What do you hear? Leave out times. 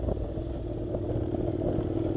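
Honda NC700's parallel-twin engine running as the motorcycle climbs a rough dirt road, its pitch rising and falling with the throttle.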